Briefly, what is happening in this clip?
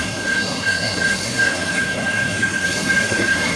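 Freight train cars rolling past, their wheels rumbling and clattering on the rails, with a steady high-pitched squeal running throughout.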